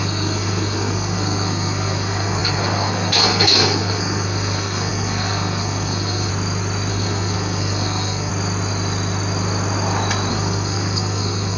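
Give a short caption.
Crickets chirping steadily over a low, steady hum.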